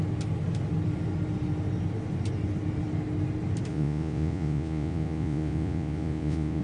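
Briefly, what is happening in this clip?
John Deere S780 combine running steadily while harvesting soybeans, heard from inside the cab.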